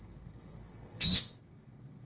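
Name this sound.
parakeet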